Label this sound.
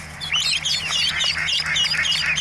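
duckling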